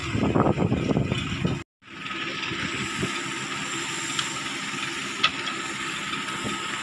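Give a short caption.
Diesel engines of a Cat mini excavator and a concrete mixer truck running steadily.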